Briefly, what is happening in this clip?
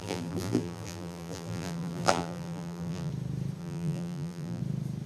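Domestic cat purring steadily as it is stroked, a low pulsing rumble. Scattered sharp clicks and rubbing from handling close to the microphone.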